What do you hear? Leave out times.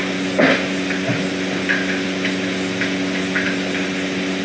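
A steady low electrical or mechanical hum of room equipment, with a few light knocks and bumps.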